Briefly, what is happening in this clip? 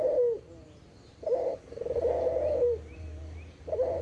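Ringneck dove (puter, Barbary dove) cooing over and over.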